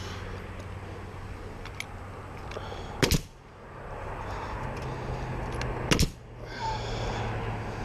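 Nail gun firing twice, about three seconds apart, each shot a sharp double crack as it drives a nail through galvanized hardware cloth into the wooden ridge framing.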